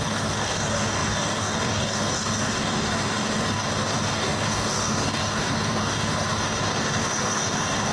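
Milling machine running with its end mill cutting metal ribs out of the bore of a clutch cover casting: a steady machine hum and cutting noise, with a brief high-pitched scrape about every two and a half seconds.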